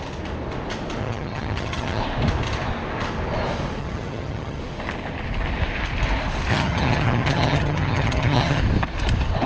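Mountain bike descending a rough dirt trail: tyres running over dirt and rocks with the bike rattling and clattering and many small knocks. A heavier low rumble builds about halfway through.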